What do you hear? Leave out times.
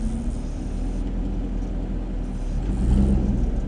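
Off-road 4x4's engine running at low speed over a rough trail, a steady low rumble.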